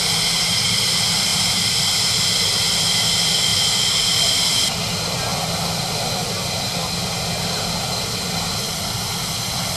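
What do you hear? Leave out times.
F-15E Strike Eagle twin jet engines running at taxi power.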